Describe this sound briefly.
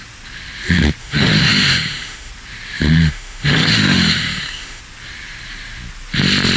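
A sleeping person snoring.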